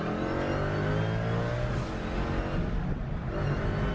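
Dodge SRT's V8 engine under hard acceleration, its pitch climbing, dropping at an upshift about one and a half seconds in, then climbing again.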